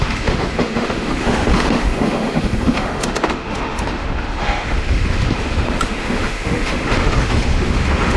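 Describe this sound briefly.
Mountain bike riding down a rocky dirt trail: tyres rolling and rattling over stones with knocks from the bike, and wind buffeting the microphone.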